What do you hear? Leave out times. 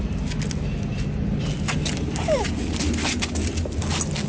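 Monkeys moving about: scattered clicks, crackles and rustles.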